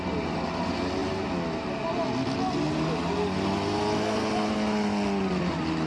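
Car engines revving during a demolition derby, their pitch rising and falling unevenly over a steady low drone.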